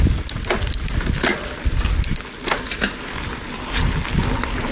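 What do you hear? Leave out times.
Mountain bike riding over a loose, dry dirt trail: a rough low rumble of tyres and ride noise, with scattered sharp clicks and rattles from the bike.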